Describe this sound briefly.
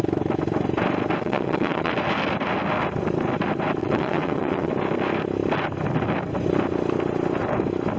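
ATV engine running under way, heard from the machine carrying the camera, its note shifting with the throttle as it rides across grass and onto a dirt trail.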